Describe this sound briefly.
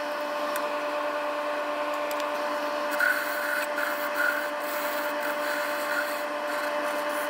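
Wood lathe running with a steady motor whine while sandpaper is held against the spinning wood, a rubbing hiss that swells and fades.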